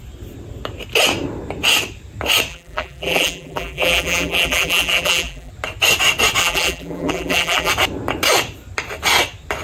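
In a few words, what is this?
file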